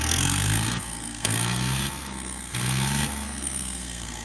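John Deere tractor's turbocharged diesel engine revved up three times. A high turbocharger whistle climbs with each rev and sinks as the revs fall, trailing slowly downward after the last: the turbo's 'back whistle' on throttle-off, which is being tested.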